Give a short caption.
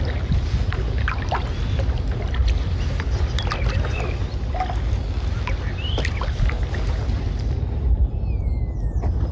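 A canoe being paddled through calm water: paddle strokes with scattered small splashes and drips over a steady low rumble.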